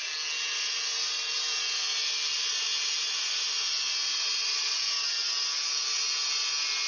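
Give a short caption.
Angle grinder running under load, its disc cutting through a high-carbon steel file clamped in a vise, with a loud, steady, high whine.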